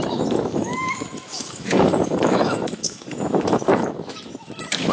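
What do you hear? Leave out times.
Basketball players' voices calling out during a game on an outdoor court, with footfalls and the knock of a dribbled ball on the hard court.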